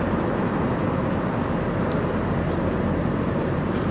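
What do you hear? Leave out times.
A diesel engine idling steadily close by, a constant low hum under an even rumble.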